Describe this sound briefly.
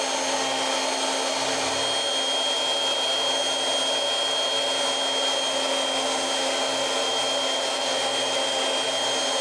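CNC router spindle spinning a long end mill at about 16,000 rpm and cutting foam: a steady high whine over a constant rushing hiss. This is the cleanup pass, with the tool tracing around the pocket's edges.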